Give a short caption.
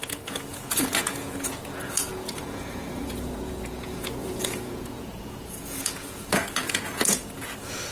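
Small clear plastic bag crinkling in short, irregular bursts as it is squeezed and folded by hand, with a few sharper clicks.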